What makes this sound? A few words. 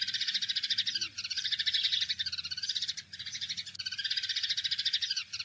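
birds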